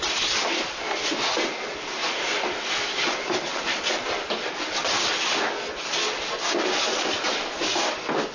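Irregular brushing and light slapping of forearms and shirt sleeves against each other, with shuffling feet, from two people practising Wing Chun sticky hands (chi sao).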